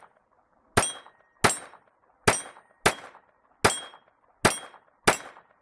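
Ruger LC9 pistol with a Twisted Industries .22LR conversion firing a string of nine shots, about one every three-quarters of a second at an uneven pace. Each crack carries a brief ringing tone.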